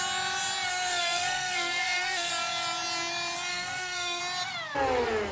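Electric hand planer running under load as it shaves down the wooden edge of a door: a steady high whine with a hiss of cutting. About four and a half seconds in, the trigger is let go and the motor winds down with a falling whine.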